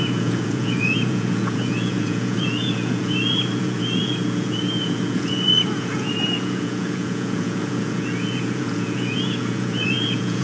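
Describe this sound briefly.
Osprey calling.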